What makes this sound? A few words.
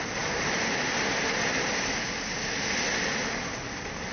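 rain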